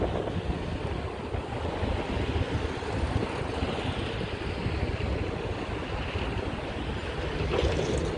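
Wind buffeting the microphone over the low rumble of a distant double-stack freight train moving away.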